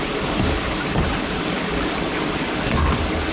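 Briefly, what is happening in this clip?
Kittens playing in and around plastic pipes on a concrete floor: scattered knocks, scrapes and clicks as a pipe is rolled and bumped.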